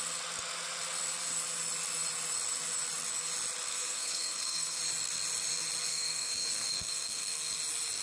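Drill Master 4-1/2-inch angle grinder running steadily under load, its disc grinding steel at the centre of a lawn tractor wheel, with a steady motor whine over the grinding noise.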